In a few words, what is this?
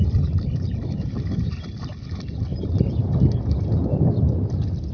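wind, dog wading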